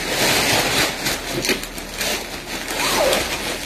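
Soft rustling of a fabric garment being picked up and handled, with a few light clicks.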